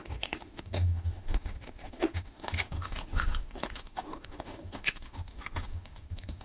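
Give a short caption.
Close-miked chewing and crunching of a mouthful of rice, spicy beef and raw vegetables, with many small wet clicks and crackles coming irregularly throughout.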